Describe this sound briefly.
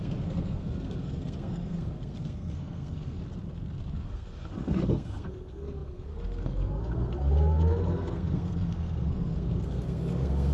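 A car being driven on a wet road, heard from inside the cabin: a steady low engine rumble under a hiss of tyres on wet asphalt.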